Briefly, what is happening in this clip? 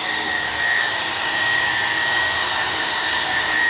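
Handheld blow dryer running.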